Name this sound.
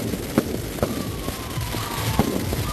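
firecrackers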